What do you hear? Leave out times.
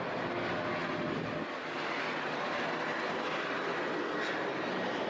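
Boeing 737-700 BBJ's jet engines running at high thrust during the takeoff roll, a steady loud jet noise.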